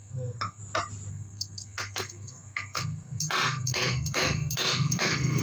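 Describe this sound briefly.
Irregular metallic clicks and clinks of a socket wrench and hands working the cover bolts on a Yamaha Mio Sporty's aluminium cylinder head.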